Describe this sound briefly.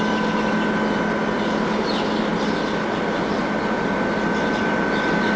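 Passenger train rolling slowly along the platform and coming to a stop.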